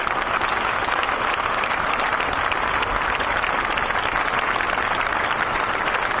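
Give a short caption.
A large crowd applauding, a long steady round of clapping at the close of a speech.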